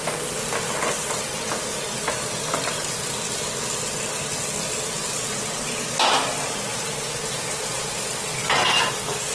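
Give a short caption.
Steady hiss of a wok cooking on a gas stove, broken by a few sharp clinks of a spoon against bowls and dishes.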